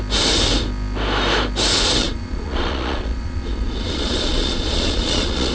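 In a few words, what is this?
breathing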